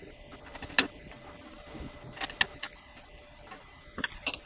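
Bolts being tightened by hand into the wooden top trim of a changing-table frame: a few sharp clicks and knocks of the tool and hardware against the wood, the loudest about a second in, two close together about halfway through and two more near the end.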